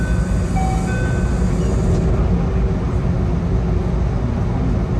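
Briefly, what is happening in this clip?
Enoden electric train standing at a station platform: a steady low hum from the train's onboard equipment.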